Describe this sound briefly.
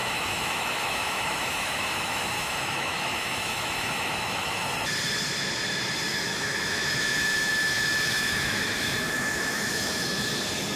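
Fighter jet engines running loud and steady.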